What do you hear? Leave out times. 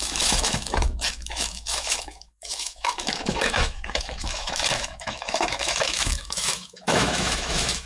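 Cardboard card box being torn open and its plastic wrap crinkled by hand, in irregular crackles and tears.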